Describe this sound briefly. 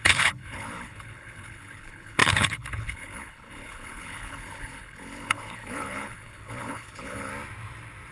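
GasGas dirt bike engine revving up and down as it rides a rough wooded trail. Several sharp knocks and clatters cut through it.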